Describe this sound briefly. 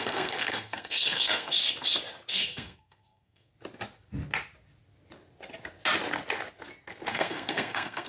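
Cardboard box and paper inserts being handled and opened, a crackly rustling that comes in several bursts with short pauses.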